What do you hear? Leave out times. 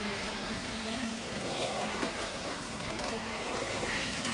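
00 gauge model locomotive's small electric motor running steadily as the train travels around the layout, with a steady low hum underneath.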